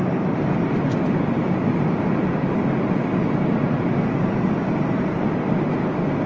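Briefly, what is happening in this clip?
Steady airliner cabin noise at cruise: an even, unbroken rush of airflow and engines heard inside the cabin.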